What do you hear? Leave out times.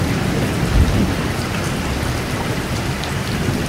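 Steady rain falling.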